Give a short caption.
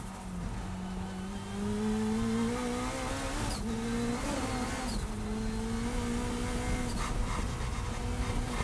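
Turbocharged Honda K20 four-cylinder race engine heard from inside the cabin.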